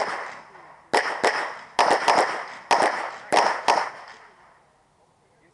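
Pistol shots in rapid succession, mostly in quick pairs, as a competitor engages targets on a USPSA stage; each crack has a short echo. The shooting stops about four and a half seconds in.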